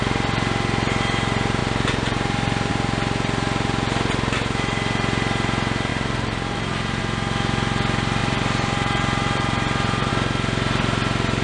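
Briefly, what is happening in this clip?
The small gasoline engine of a garden-tractor-based forklift running steadily under the operator.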